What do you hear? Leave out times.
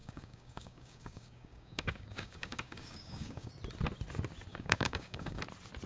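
A sheet of paper being handled and unfolded.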